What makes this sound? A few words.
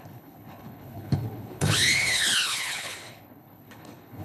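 electric drill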